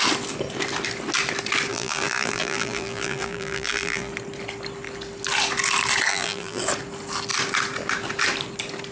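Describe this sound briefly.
Pani puri eating: crisp hollow fried puri shells being cracked open and bitten, with irregular crunching and chewing from several people eating quickly.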